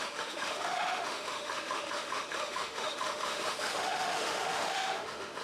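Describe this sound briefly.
Chevrolet El Camino engine cranking over on its starter motor in an attempt to start a car that has been a no-start: a brief crank.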